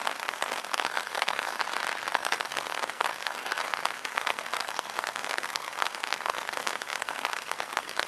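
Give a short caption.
Steady rain falling, a dense even patter of drops.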